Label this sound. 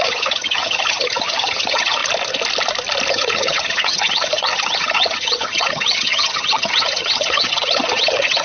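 water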